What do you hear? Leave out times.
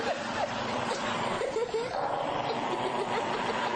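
People snickering and chuckling in short bursts, over a steady hiss with a faint constant tone.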